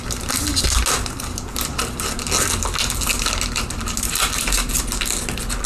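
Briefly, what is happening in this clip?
Pokémon trading cards being flipped through and handled, with crinkling of the foil booster-pack wrappers: a run of irregular short rustles and crackles.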